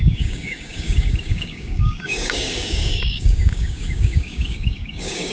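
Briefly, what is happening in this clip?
Low, uneven rumbling on the microphone, with small birds chirping in the background.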